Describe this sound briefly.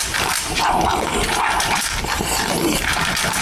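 A small dog eating dry kibble from a stainless steel bowl: continuous noisy chewing mixed with the dog's own vocal noises while it eats, the 'chewgle'.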